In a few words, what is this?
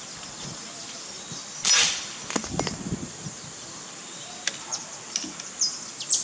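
air rifle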